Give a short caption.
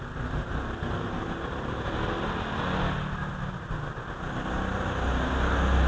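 Motor vehicle traffic passing outside.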